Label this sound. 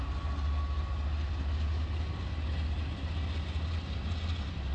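freight train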